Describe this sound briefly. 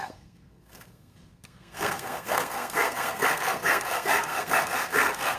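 Hand saw with triple-ground teeth cutting a very dry wooden batten, going through it fast.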